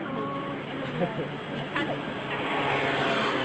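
Several people talking indistinctly around a street scene, with road traffic noise rising toward the end and two short sharp knocks around the middle.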